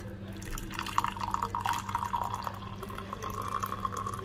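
Hot milky masala chai poured through a tea strainer into a mug: a faint, steady trickle and splash that comes in about a second in.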